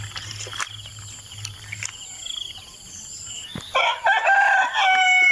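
A rooster crowing once, about three and a half seconds in, a loud call of about one and a half seconds in two parts, the second part held and falling slightly at the end. Before it, a faint steady high trill runs underneath.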